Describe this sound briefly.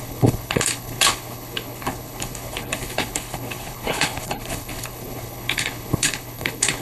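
Scattered small clicks and taps of plastic controller parts and a circuit board being handled and eased apart on the work mat.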